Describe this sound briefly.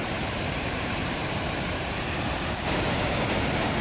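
Langfoss waterfall rushing.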